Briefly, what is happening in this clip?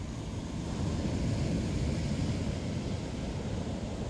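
Ocean surf breaking and washing up a sandy beach.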